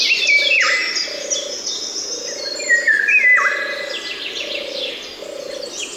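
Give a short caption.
A chorus of songbirds singing, several overlapping songs with high rapid trills and falling whistled phrases.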